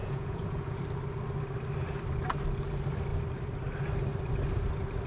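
Mercury outboard motor idling steadily on a small fishing boat, a constant low hum. A brief sharp knock about two seconds in.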